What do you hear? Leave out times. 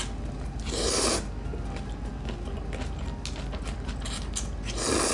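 Close-miked eating of ramen noodles: four short slurps.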